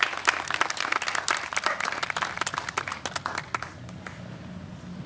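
Audience applauding with many hands clapping, dying away about three and a half seconds in.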